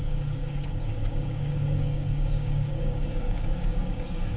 Utena, Lithuania, elctricity pole
contact microphones on metallic elements of abandoned electricity pole
Utenos apskritis, Lietuva, 24 June, ~18:00